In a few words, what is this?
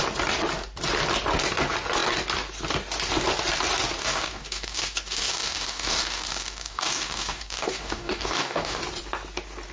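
paper bag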